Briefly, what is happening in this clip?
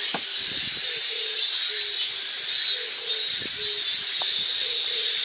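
A chorus of summer insects shrilling in the trees, a steady high-pitched pulsing hiss.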